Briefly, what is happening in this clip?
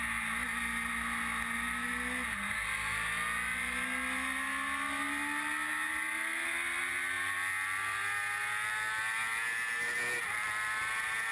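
Kawasaki ZX-6R's inline-four engine at track speed, its note climbing hard through upshifts and falling away under braking several times. Steady wind noise rushes under the engine.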